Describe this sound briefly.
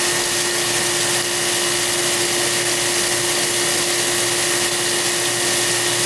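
CNC cylindrical grinder running steadily during straight grinding of a steel shaft: a constant whine from the spinning grinding wheel and machine drives.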